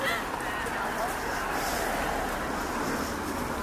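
Crowd chatter: many voices talking at once in the street, with road traffic noise underneath.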